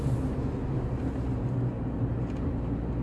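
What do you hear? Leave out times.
Car cabin noise while driving: a steady low engine hum and tyre rumble.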